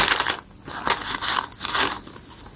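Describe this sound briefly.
Clear cellophane bag crinkling and rustling in the hands as a paper book page is slid into it, in irregular crackles.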